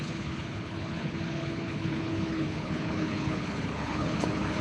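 Engines of heavy military launcher trucks running as the trucks drive closer: a steady hum over engine noise, growing gradually louder.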